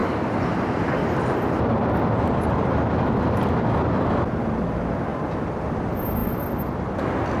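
Steady outdoor city ambience: an even hum of distant street traffic. It changes abruptly about four and a half seconds in, growing duller, and brightens again near the end.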